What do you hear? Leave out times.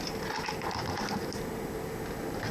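Soldering iron tip tapping and scraping on a laptop motherboard while a circuit-board track is cleaned.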